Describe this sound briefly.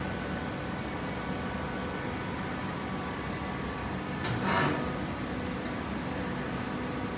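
Horizontal hydraulic baler running steadily while baling fibre, a hum with a steady whine from its motor and hydraulic pump.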